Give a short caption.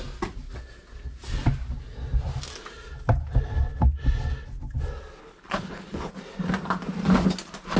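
Scrapes, knocks and rustling as a person clambers over rough lava-tube rock with a camera and backpack.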